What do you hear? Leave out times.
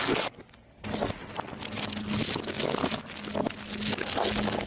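Car tyre crushing objects on asphalt.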